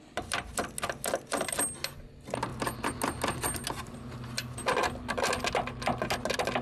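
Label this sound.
conduit connector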